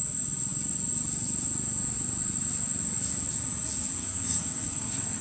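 Steady high-pitched insect drone over a low steady rumble, with a few short high chirps between about three and five seconds in.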